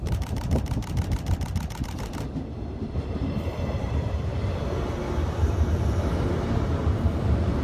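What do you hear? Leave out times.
JR West 201 series chopper-controlled electric train passing at speed through a station.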